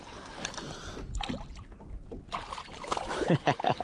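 Hooked largemouth bass thrashing at the surface beside a kayak: a flurry of sharp, irregular splashes from about two and a half seconds in, loudest around three and a half seconds, after a quieter stretch of faint water noise.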